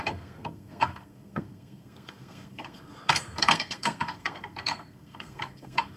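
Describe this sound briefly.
Irregular metallic clicks, clanks and rattles of a garage door cable drum being turned and tightened onto its steel torsion shaft, with a couple of short high squeaks.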